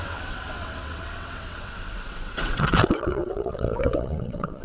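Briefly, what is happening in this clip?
Rushing water of a waterfall.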